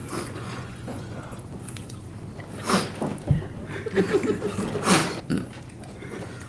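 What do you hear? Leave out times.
Crispy fried chicken being bitten and chewed quietly, crunching.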